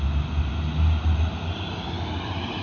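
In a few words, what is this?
truck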